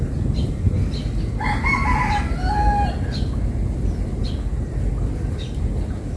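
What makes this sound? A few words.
rooster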